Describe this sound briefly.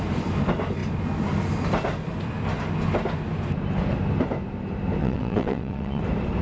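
Diesel railcar running along the line, heard from inside at the front: a steady low engine drone with the wheels clicking over the rail joints.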